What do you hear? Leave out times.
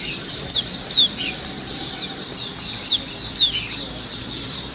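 A flock of white-eyes (pleci) twittering in a dense, continuous high chorus, with frequent sharp chirps that slide downward and stand out loudly above the rest. This is the busy flock call ('ombyokan gacor') of caged white-eyes.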